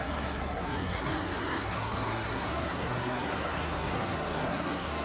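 Liebherr mobile crane's diesel engine running steadily, a low even drone with no change in pitch.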